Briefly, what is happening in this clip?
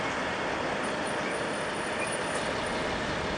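Crane truck's diesel engine running steadily, with a few faint clicks over it.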